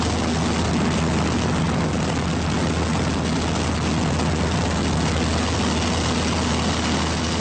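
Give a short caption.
Steady drone of an aircraft's engine heard from on board, a continuous low hum under a broad rushing noise.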